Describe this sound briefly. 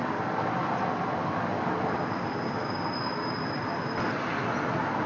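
City ambience at dawn.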